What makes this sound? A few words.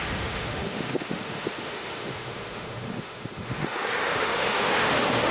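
ocean waves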